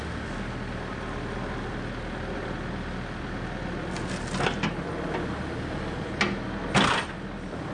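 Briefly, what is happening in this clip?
Excavator engine running steadily while its toothed bucket moves oak logs, with scattered knocks and clunks of the bucket and shifting logs.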